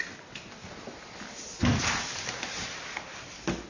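Large cardboard retail box being turned over by hand and set down on a table: faint rustling and sliding, one sharp knock a little under two seconds in, and a lighter tap near the end.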